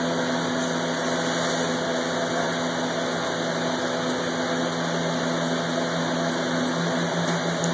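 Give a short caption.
Steady mechanical hum with a few held low tones over a faint hiss.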